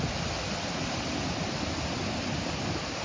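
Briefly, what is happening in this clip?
Mountain stream rushing and splashing over rocks: a steady, full rush of water.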